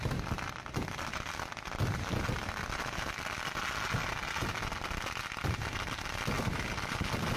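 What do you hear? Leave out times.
A dense fireworks barrage: shells and firecrackers bursting one on top of another with no break, a constant rapid rattle of bangs and crackle.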